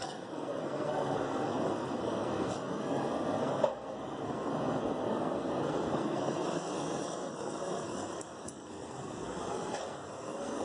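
Multi-head computer embroidery machines running: a steady mechanical clatter with a few sharp knocks, the loudest about three and a half seconds in.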